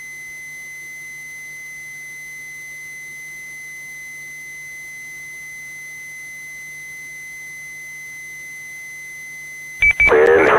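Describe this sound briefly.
A steady high-pitched tone with a faint low hum beneath it, heard through an amateur radio feed between transmissions.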